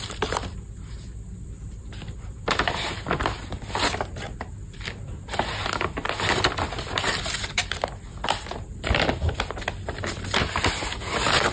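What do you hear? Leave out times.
Crinkly wrapping material being handled and crumpled, crinkling and rustling in short irregular bursts with sharp little clicks.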